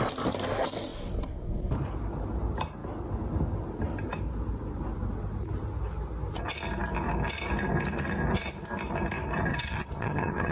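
Glass marbles rolling down carved wooden wave tracks, rattling in the grooves and clicking against the wood and one another. From about six and a half seconds in, many clicks crowd together as a stream of marbles comes down.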